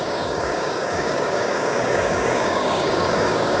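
Handheld kitchen blowtorch flame hissing steadily as it is played against the side of a metal mould, growing slightly louder. The heat melts the chocolate coating so the dessert can be released from the mould.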